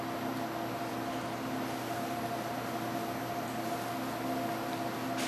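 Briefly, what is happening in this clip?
Steady equipment hum in a cardiac catheterization lab: a few held tones over an even hiss, unchanging throughout.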